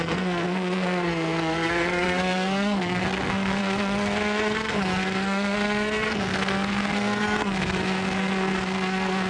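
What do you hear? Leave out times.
Two-stroke engine of a Honda junior gearbox kart running hard on track, heard onboard. Its note rises and falls as the driver accelerates, lifts and shifts, with sudden steps in pitch several times over the lap.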